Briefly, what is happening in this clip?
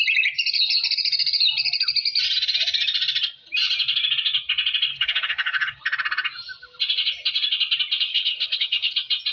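White-rumped shama (murai batu) singing loudly.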